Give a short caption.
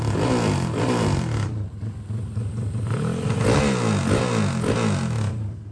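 Honda EX5's single-cylinder four-stroke engine, big-bored to 68 mm with an LC135 head and an open exhaust, running and being revved in several throttle blips that rise and fall back toward idle. The engine runs without knocking.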